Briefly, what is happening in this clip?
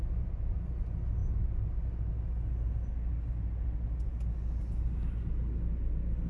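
Car cabin noise while driving at a steady speed on an open road: a steady low rumble of engine and tyres.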